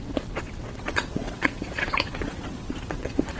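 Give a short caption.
Close-miked biting and chewing of chocolate moulded into tools such as a wrench.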